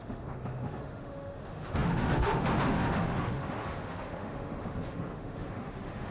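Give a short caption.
Hidromek 390 excavator bucket dumping a load into a truck bed.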